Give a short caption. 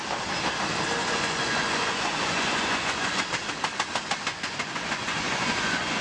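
Freight train of covered hopper cars rolling past: a steady rush of steel wheels on rail.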